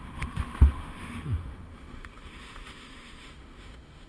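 Snow hissing under a rider carving through deep powder, with wind buffeting the helmet-mounted microphone and a few low thumps in the first second and a half.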